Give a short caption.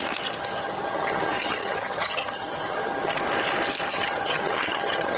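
Thin plastic wrapping crinkling as it is peeled off a roll of food by hand, in three short bursts of crackles, over a steady background hiss.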